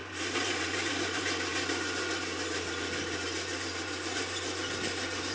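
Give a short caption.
Heavy-equipment engine running steadily with a low hum and a few faint clicks and knocks.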